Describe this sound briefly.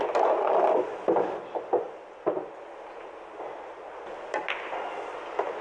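Pool balls and cue clicking: several sharp knocks.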